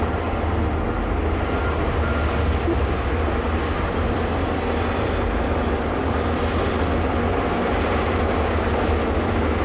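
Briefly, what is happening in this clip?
Shantui crawler bulldozer's diesel engine running steadily under load as it pushes soil, with a strong low drone and the clatter of its steel tracks.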